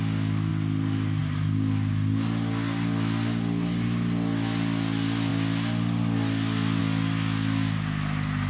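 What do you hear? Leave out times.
A loaded vehicle's engine labouring up a steep, slippery hill on chained tyres.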